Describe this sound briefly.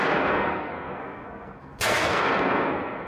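Beretta 92FS 9 mm pistol fired slowly in single action.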